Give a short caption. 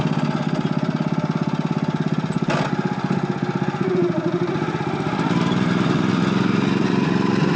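Small engine of a mini car running while driving, its sound swelling and easing as the throttle is worked.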